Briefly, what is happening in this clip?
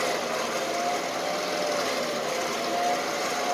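Stump grinder running under load, its cutter wheel grinding into a stump and throwing wood chips.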